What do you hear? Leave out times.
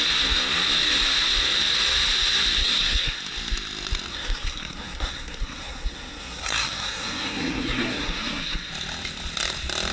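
Motocross bike engine heard from on board, its pitch repeatedly rising and falling as the rider accelerates and shuts off through the corners and straights, with wind rumbling on the microphone.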